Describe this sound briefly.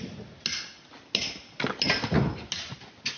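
Repeated hand blows of a metal tool on rock, as when cutting stone.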